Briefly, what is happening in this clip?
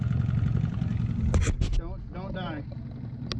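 A fishing boat's outboard motor idling steadily.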